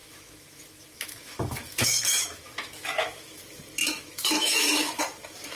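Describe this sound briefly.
A metal spoon scraping and clanking against the side of a metal cooking pot as chicken pieces are stirred, in short separate strokes.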